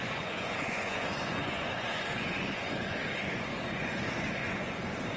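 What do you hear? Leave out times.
Dash 8 Q400's Pratt & Whitney PW150A turboprop engines running on the ground.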